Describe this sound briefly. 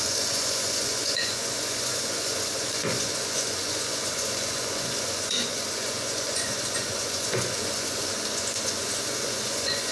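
Steady sizzle of food frying under the lid of a cast-iron grill pan. Scattered clicks and knocks run over it, among them small clinks of a metal fork in a glass jar.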